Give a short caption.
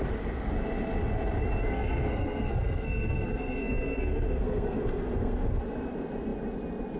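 Electric skateboard motor whine, rising and falling in pitch with speed, over a heavy low rumble of wind on the helmet-mounted microphone and wheels rolling on the pavement.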